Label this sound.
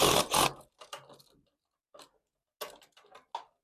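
cordless drill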